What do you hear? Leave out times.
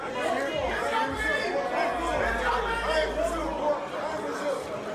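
Several men's voices talking loudly over one another in a heated face-to-face exchange, with chatter from people around them.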